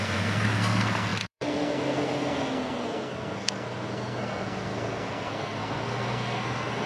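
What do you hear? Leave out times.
Toyota 80 Series Landcruiser's engine pulling through a mud bog, running steadily.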